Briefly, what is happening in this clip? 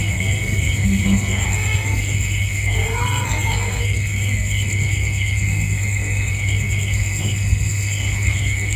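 A steady night chorus of insects chirping in a fast pulsed rhythm over a low hum.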